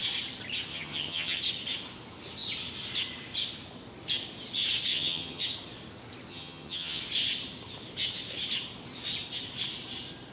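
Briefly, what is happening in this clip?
Small birds chirping and twittering, many short high chirps overlapping in an irregular, continuous chorus over a faint outdoor hiss.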